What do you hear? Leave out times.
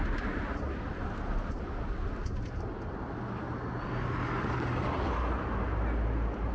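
Street traffic: two vehicles pass one after the other, each a swell of tyre and engine noise over a low rumble.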